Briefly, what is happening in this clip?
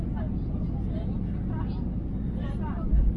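Airbus A320-family airliner's landing rollout heard from the cabin just after touchdown.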